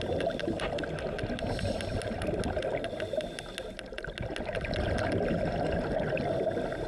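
Underwater sound picked up through a camera housing: a steady low rushing of water with many sharp, scattered clicks, several a second.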